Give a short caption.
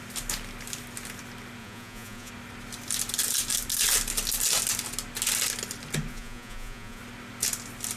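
Plastic and foil trading card pack wrappers crinkling and tearing as packs are ripped open by hand. It comes in several bursts, with quieter clicks of card handling in between.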